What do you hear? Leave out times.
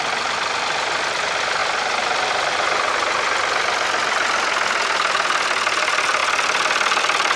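Vintage farm tractor engine running steadily while ploughing.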